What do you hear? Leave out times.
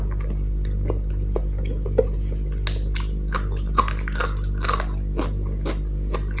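Close-miked chewing and biting of a mouthful of chicken Maggi noodles, with many short wet clicks and smacks scattered throughout. A steady low hum runs underneath.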